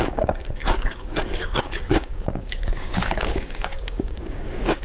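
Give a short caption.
Crunching of shaved ice thick with sweet potato powder: a metal spoon scraping and digging into the icy mass in a plastic tub, together with bites and chewing of mouthfuls. A rapid, irregular stream of crisp crunches and clicks.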